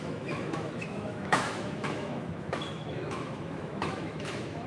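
Badminton rally: rackets striking the shuttlecock in about five sharp cracks spaced roughly a second apart, the loudest a little over a second in, over a murmur of spectator chatter.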